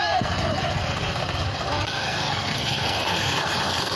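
A vehicle engine running steadily under people's voices. One voice calls out loudly in the first half second.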